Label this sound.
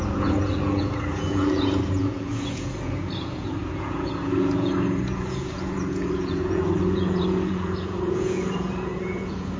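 rumble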